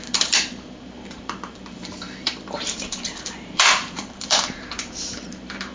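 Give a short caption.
Stainless steel dishes and a spoon clinking and clattering as food is served: several sharp, ringing clinks.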